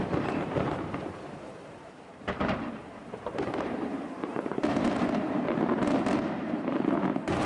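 Aerial firework shells bursting overhead: a sharp bang right at the start and another about two and a half seconds in, then a dense run of overlapping bangs from about five seconds on.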